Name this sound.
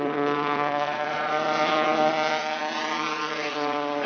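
airplane engine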